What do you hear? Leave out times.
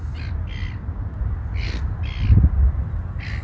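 A bird calling over and over: about nine short calls, some in pairs, over a steady low rumble.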